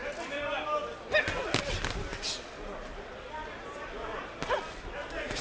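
Boxing gloves landing on a boxer: several sharp smacks, the loudest about one and a half seconds in, with another pair close together and one more near the end, over voices in the arena.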